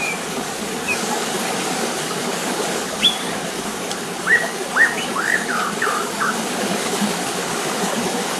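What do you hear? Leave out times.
Water splashing and trickling as a white-rumped shama bathes in a shallow tray, with short bird chirps and trills now and then over the steady water sound.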